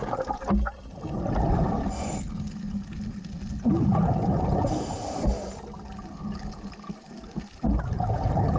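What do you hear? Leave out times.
Scuba diver's regulator breathing heard underwater.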